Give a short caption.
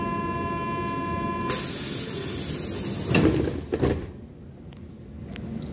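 Berlin U-Bahn F92 train's door-closing warning.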